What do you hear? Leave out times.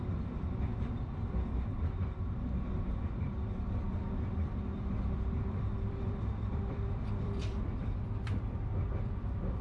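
Onboard sound of an LVS-86K articulated tram running along its track: a steady low rumble of wheels on rail.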